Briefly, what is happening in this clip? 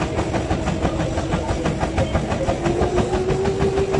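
Treadmill running under a person's footfalls on the belt.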